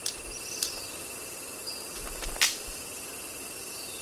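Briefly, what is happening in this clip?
Sharp wing snaps of male red-capped manakins displaying.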